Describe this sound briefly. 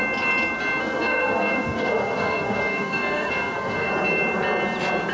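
GO Transit commuter train's diesel locomotive approaching and drawing close, its engine sound rising and falling in pitch and growing steadily louder.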